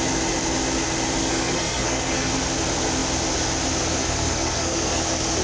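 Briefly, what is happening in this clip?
Steady whirring hum of the cooling fans in rack-mounted network switches and servers, with a few faint steady tones running through it.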